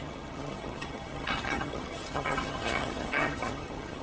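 Light, irregular clicks and ticks from a screwdriver working a screw on the plastic lamp-cartridge access panel of a rear-projection TV. The loudest click comes a little after three seconds in.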